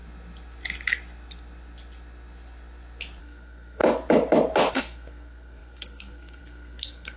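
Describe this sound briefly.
Kitchen prep sounds: scattered clicks, knocks and scrapes of a cleaver, glass bowl and ceramic bowl on a plastic cutting board.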